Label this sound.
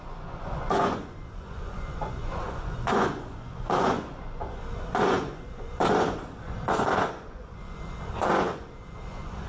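hammer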